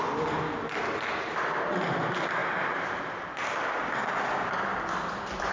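Table tennis rally: the ball clicking sharply off the paddles and bouncing on the table in a quick, irregular run of ticks.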